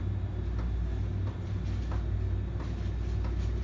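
Interior of an MBTA Green Line light-rail car in motion: a steady low rumble of the car's running gear and wheels on the track, with a few light clicks and rattles.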